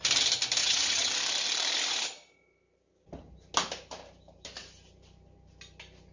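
A handheld power tool grinds against metal for about two seconds, starting sharply and fading out. After a break come several sharp knocks and clanks.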